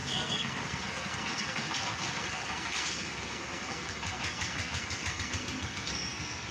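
Small road-vehicle engines running as they cross a railway level crossing. It is a steady noisy run, with a quick knocking rattle through the middle seconds.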